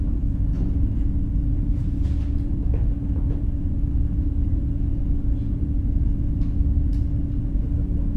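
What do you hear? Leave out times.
Steady low rumble with a constant hum, the background noise of a classroom.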